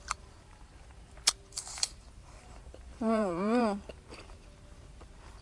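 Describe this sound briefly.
Crisp bites and chewing of a juicy wax apple, a few short sharp crunches scattered through.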